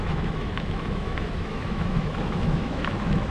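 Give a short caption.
Electric mountain bike rolling over a gravel trail.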